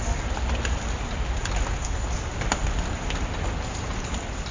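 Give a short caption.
Outdoor ambience: a steady hiss over a low rumble, with a few scattered sharp clicks.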